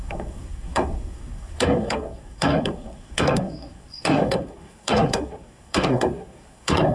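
Hammer blows on the steel yoke of a brush hog's PTO driveshaft universal joint, knocking the U-joint bearing caps loose. There are about eleven sharp metallic strikes, a little under one a second, each ringing briefly.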